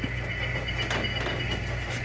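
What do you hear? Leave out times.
Model railroad train running slowly.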